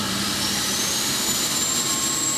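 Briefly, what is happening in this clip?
Roidmi EVA self-emptying base station's suction motor starting up to draw dust out of the docked robot vacuum.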